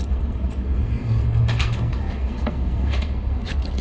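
Metal ladle serving coconut-milk stew into a clay bowl: a few faint clicks and scrapes of the ladle over a low steady hum. The sound cuts off suddenly just before the end.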